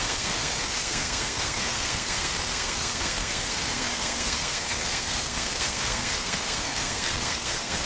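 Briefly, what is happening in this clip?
Electric mixer grinder's motor running with its steel jar fitted, giving a loud, steady whirring noise.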